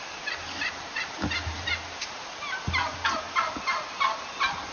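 Wild turkeys calling close by: two runs of short, quick notes about four a second, the second run louder, with a few soft low thuds among them.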